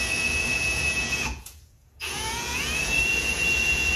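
Cordless drill boring a hole through a vehicle's sheet-metal body panel at slow speed: a steady motor whine that cuts out about one and a half seconds in, then winds back up with a rising whine about half a second later and runs steady again.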